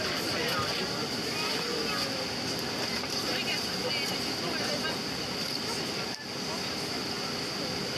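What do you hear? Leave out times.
Steady jet engine noise with a high whine, from a taxiing Boeing 747 freighter's four turbofans, mixed with indistinct voices.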